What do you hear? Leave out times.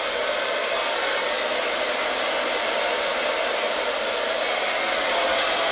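Handheld hair dryer running steadily, its air rush and motor noise unbroken throughout.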